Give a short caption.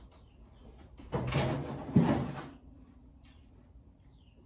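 Kitchen door and cupboard handling.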